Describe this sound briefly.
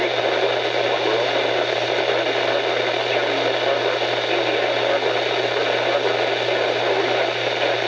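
Midland NOAA weather radio tuned to 162.550 MHz, playing steady static hiss with a low hum underneath.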